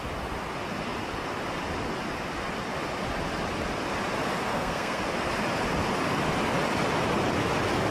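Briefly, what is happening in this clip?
Ocean surf breaking and washing up a sandy beach.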